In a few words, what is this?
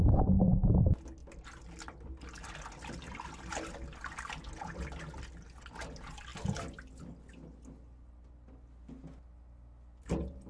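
water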